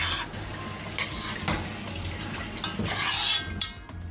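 Metal spoon stirring sticky rice in its sweet sauce in a pot: soft scraping stirring sounds, with a few sharp clicks as the spoon knocks the pot.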